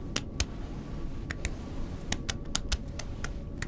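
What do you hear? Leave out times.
Quick, sharp clicks and taps of small metal objects handled close to the microphone, in uneven rapid runs with short pauses.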